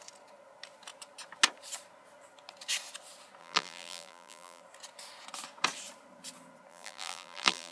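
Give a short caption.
Paper pages of a lined notebook being handled and turned: light rustling and crackling.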